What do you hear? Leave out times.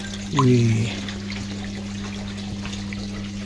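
Water trickling and splashing into an aquaponics fish tank, over a steady low hum.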